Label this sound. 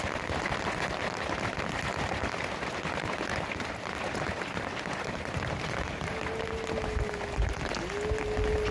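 rain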